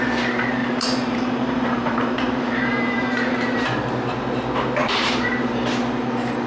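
Kitchen handling sounds on a countertop: a light knock about half a second in and a plastic tumbler set down on the counter about four and a half seconds in, over a steady low hum that stops about three and a half seconds in. Two short high squeaks sound near the start and about two and a half seconds in, and everything cuts off suddenly just before the end.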